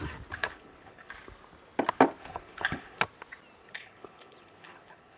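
Knife work at a wooden cutting board: a run of light taps and scrapes as chopped red cabbage is pushed off the board, then a few sharp clicks of a small knife peeling garlic cloves, loudest between about one and a half and three seconds in.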